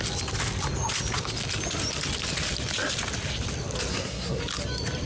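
A puppy tugging and mouthing at a black strap held in a hand, with faint scattered clicks and rustles of paws and handling on dry leaf litter.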